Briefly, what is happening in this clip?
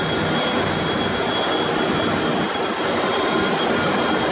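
3200 mm copy-paper machine running: a loud, steady machine noise with several high-pitched whine tones held over it.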